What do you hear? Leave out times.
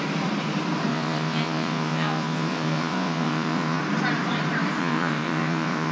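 Steady low hum inside a Montreal Metro Azur (MPM-10) car as the train comes into and stands at a station, with passengers' voices in the background.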